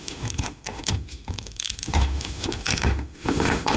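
Small plastic clicks and rattles of an MSIA BuCUE action figure being handled, its zip-tie-held wing being worked back into its joint, with a few irregular sharper ticks.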